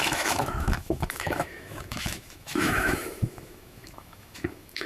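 Cardboard and paper packaging rustling as items are handled in a box, loudest in the first second and a half, then a few scattered light taps and clicks as a card is picked up.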